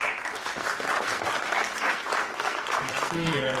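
Audience applauding, starting abruptly just after the start and continuing to the end, with a man's voice beginning over it near the end.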